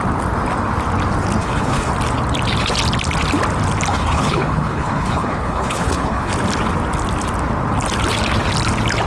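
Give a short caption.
River water lapping against the shore in small, irregular splashes over a steady wash. Underneath, a low rumble from traffic passing over a bridge comes and goes.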